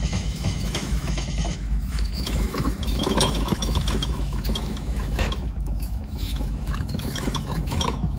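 Thread tap in a T-handle wrench being turned by hand into a drilled-out bolt hole in an aluminium cylinder head, cutting a new thread for a helicoil insert. Faint scattered clicks and metal-on-metal scrapes, with one slightly louder click about three seconds in.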